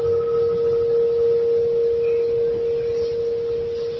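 A singing bowl ringing out faintly with one long steady tone; a fainter higher overtone dies away about three seconds in. It sounds the close of a meditation sit.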